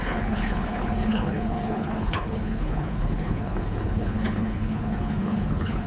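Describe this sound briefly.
Manual pallet jack with a loaded wooden pallet being pulled along a station platform: its wheels rolling and rattling continuously, with scattered small clicks over a steady low hum.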